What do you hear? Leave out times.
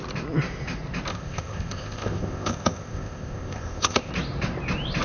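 Ignition key being turned in a Mazda with a flat battery: irregular sharp clicks, and the engine does not crank.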